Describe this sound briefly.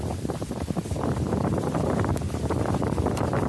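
Wind buffeting a handheld 360 camera's microphone as a skier goes downhill, mixed with the hiss and scrape of skis on groomed snow.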